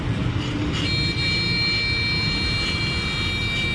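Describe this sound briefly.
Steady street traffic noise.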